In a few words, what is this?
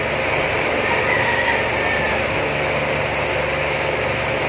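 background hum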